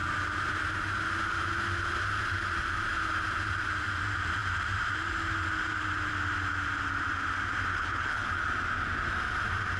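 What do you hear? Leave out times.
Sport motorcycle engine heard from the riding bike at speed under heavy wind rush.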